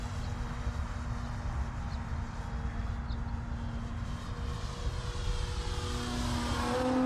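Electric motor and propeller of an Extreme Flight 60-inch Extra NG RC aerobatic plane in flight, a steady drone that grows louder as the plane passes close near the end, then fades.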